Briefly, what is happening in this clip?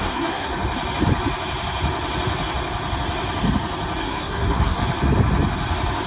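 Utility bucket truck's engine running steadily while driving the hydraulics that raise the aerial boom and bucket, with an uneven low rumble throughout.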